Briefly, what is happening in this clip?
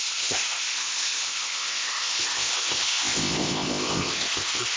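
Sink spray hose running steadily at a salon washbasin, water splashing over a client's head and into the basin as lather is rinsed out of his braided hair.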